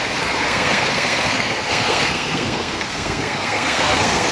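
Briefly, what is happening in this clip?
Rough storm waves breaking and washing onto a rocky pebble shore.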